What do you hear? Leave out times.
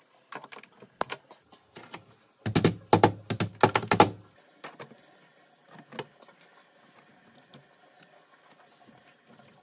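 Metal clicks, scrapes and rattles of pliers and door-lock hardware being worked by hand.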